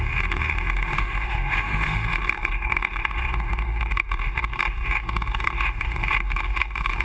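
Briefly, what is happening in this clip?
ATV engine running steadily under riding, heard from a camera mounted on the quad, with wind and trail noise over the microphone. The engine note shifts up and down with the throttle.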